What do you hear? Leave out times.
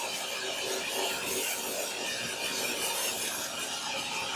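A horizontal band sawmill blade cutting lengthwise through a log.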